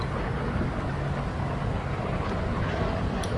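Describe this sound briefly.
Steady rumble and road noise of a moving vehicle, with no clear tones.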